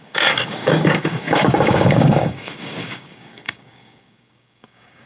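Metal golf club parts and tools being handled on a workbench: a sharp knock, a few clinks, and a short stretch of rattling clatter, then quiet from about three and a half seconds in.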